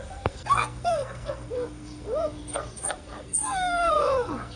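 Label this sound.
puppy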